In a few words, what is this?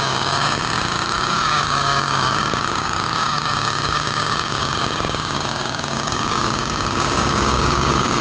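RC nitro engine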